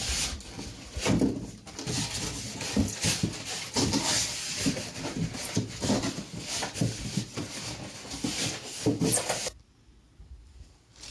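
Unpacking noise: a busy string of rustles, scrapes and knocks as the packaging and parts of a new sewing machine are handled, stopping suddenly about nine and a half seconds in.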